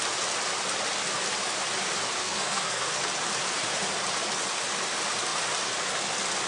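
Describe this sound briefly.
Steady, fairly heavy rain falling on a stream pool, an even hiss of drops on the water, with the rush of the stream running over rocks beneath it.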